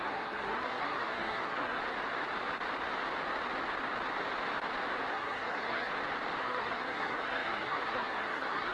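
Marlin test vehicle's rocket motor firing at full thrust after water exit: a steady, unbroken rushing noise.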